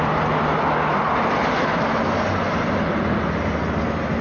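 Steady rushing of strong wind, with a faint low hum beneath it.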